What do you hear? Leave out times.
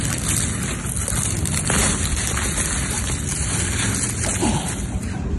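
Winter radish leaves rustling and crinkling as hands push through the plants, a crisp, irregular crackle that sounds almost like plastic, over a steady low rumble.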